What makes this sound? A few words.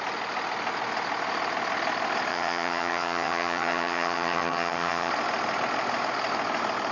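tractor engine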